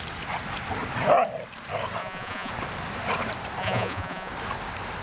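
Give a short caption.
Siberian huskies play-fighting and vocalizing, with short calls throughout.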